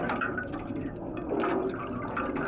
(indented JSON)
{
  "title": "Friedelstr., Neukölln, Berlin - wastewater flow in tube",
  "date": "2014-08-24 14:05:00",
  "description": "at a different position",
  "latitude": "52.49",
  "longitude": "13.43",
  "altitude": "43",
  "timezone": "Europe/Berlin"
}